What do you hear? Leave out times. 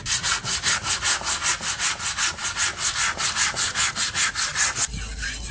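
An angle grinder with a sanding disc runs against a wooden axe handle.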